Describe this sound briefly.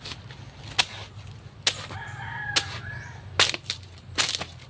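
Machete blade striking and chopping a green bamboo pole, splitting off strips.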